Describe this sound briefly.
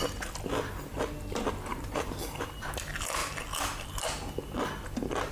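Close-up chewing of a mouthful of lettuce and boiled intestines.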